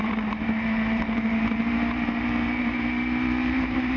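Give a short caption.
Formula BMW single-seater's motorcycle-derived 1.2-litre inline-four at full throttle, heard onboard over wind noise. The note climbs through the gears.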